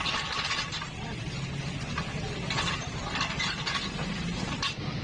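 Repeated light metallic clinks and scrapes from hand tools on steering-rack and undercarriage parts being fitted under a car, over a steady low hum.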